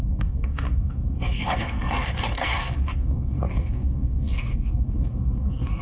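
Clear plastic phone case and paper leaflets being handled: crinkling and rustling with scattered light clicks, densest between about one and a half and three seconds in, with one sharper click near the middle.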